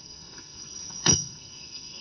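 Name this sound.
digging bar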